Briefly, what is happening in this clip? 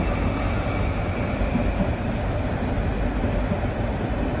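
A steady train hum with a held mid tone from a regional electric multiple unit at the platform.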